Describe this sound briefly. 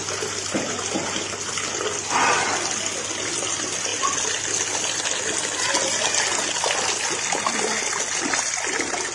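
Water from a small decorative waterfall trickling steadily over model rocks.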